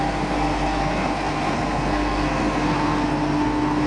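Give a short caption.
Straw pellet production line machinery running steadily: a hammer mill with its electric motor and a belt conveyor, making a loud, even noise with a constant hum.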